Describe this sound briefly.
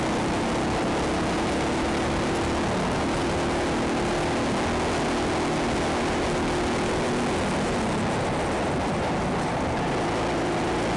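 Racing kart engine running hard at race speed, its pitch slowly rising and falling with the throttle through the corners. It is heard from a helmet-mounted camera, loud throughout, with wind rushing over the microphone.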